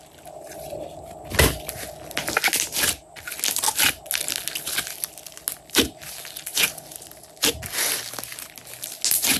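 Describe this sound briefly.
Glossy slime being squeezed, stretched and folded by hand, with irregular crackling and popping of trapped air and sticky squelches.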